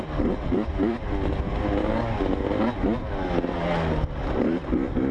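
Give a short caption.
Dirt bike engine heard from the rider's helmet, revving up and down over and over as he accelerates and backs off.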